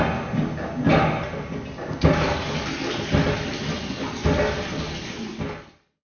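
Afridev hand pump being worked, its handle strokes knocking about once a second. About two seconds in, water starts pouring from the spout and splashes steadily into a plastic bucket while the strokes go on. The water has reached the surface, so the pump works after reassembly. The sound cuts off suddenly near the end.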